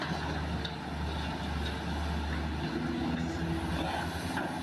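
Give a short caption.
Diesel engines of hydraulic excavators and loaded dump trucks running steadily, the nearest a Kobelco excavator working close by, with scattered knocks.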